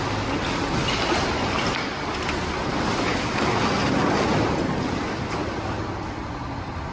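Garbage truck dumping its load: loose trash slides and tumbles out of the tipped-up body into the pit, loudest about three and a half seconds in. The truck's engine runs steadily underneath, and a short air hiss comes near the end.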